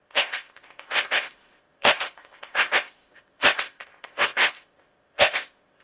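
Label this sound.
toy blaster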